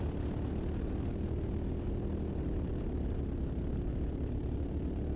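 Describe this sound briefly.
Predator single-cylinder four-stroke racing-kart engine running hard at speed, heard up close from the kart, its pitch rising and falling a little as the throttle changes.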